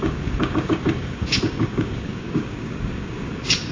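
Woodpecker foraging on a tree, tapping and pecking at the bark in quick irregular runs of light taps. Two short, sharp, louder sounds come about two seconds apart.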